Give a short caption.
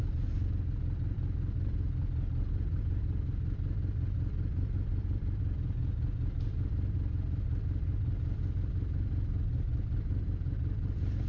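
Arctic Cat Wildcat Trail 700 side-by-side's single-cylinder engine running at low speed.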